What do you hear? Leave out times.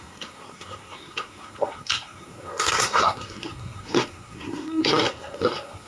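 A person chewing food close to the microphone: rice, omelette and raw vegetables such as cabbage leaves, eaten by hand. Soft mouth clicks and crunches throughout, with a few louder crunchy bites.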